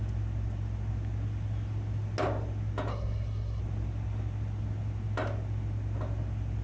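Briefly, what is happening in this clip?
Hand rivet squeezer and tool handling on the aluminium stabilizer skin.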